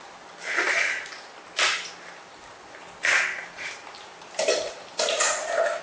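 Young macaques eating rice from plates: about five short sounds, breathy noises mixed with sharp clicks, spread across the few seconds.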